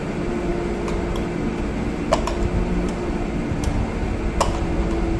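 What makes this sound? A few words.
Allen key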